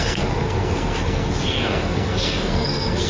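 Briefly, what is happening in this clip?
A few short, high chirping calls over a steady low hum.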